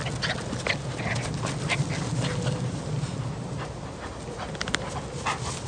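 Dogs at play, panting faintly, with small quick sounds scattered through.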